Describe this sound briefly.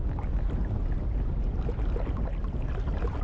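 Steady, loud rushing water-like noise with no clear rhythm, the masking sound of a subliminal track that has spoken affirmations layered beneath it.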